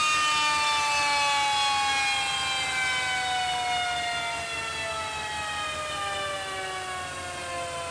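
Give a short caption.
C7 Corvette ZR1 on a chassis dyno winding down after a full pull.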